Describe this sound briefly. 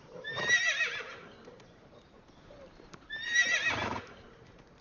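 Horses whinnying: a series of loud, wavering neighs.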